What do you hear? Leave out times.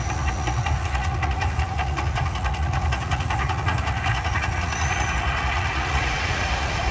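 Mirage volcano show erupting: a loud, steady deep rumble with hissing and crackling as gas-fed flames burst from the peak and across the lagoon.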